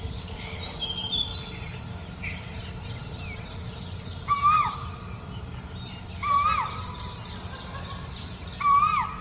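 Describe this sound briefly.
Asian koel calling.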